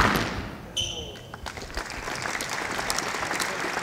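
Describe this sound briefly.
Squash rally: the ball cracks off racket and walls, with short high squeaks of court shoes on the wooden floor.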